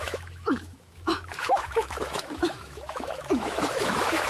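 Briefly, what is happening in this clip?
Water splashing and trickling.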